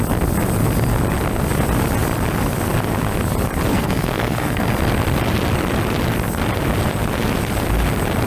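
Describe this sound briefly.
Steady rushing noise from a DJI F550 hexacopter's rotors and their downwash buffeting the microphone of the camera it carries, as it hovers and descends slowly.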